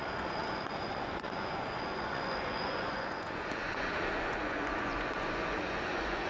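Jet airliner engines over a steady hiss of rain: a thin high whine fades out about three seconds in, and a deeper rumble builds as a Boeing 737-800 comes in to land.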